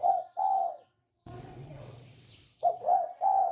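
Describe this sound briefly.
Spotted dove cooing.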